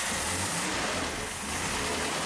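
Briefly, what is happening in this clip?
1961 Land Rover four-cylinder petrol engine being started for the first time after a full rebuild, choke held open. It cranks and fires unevenly in short bursts.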